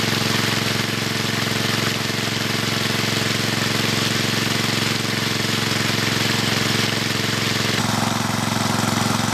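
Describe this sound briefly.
A small engine running steadily.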